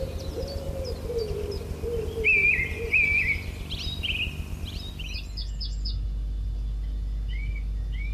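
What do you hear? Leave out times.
Woodland songbirds singing, a mix of chirps, whistles and fast trills.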